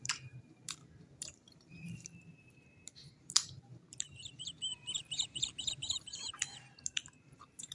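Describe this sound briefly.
Clear cellophane lollipop wrapper crinkling and crackling as fingers twist it open.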